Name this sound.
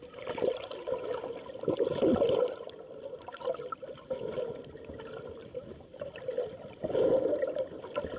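water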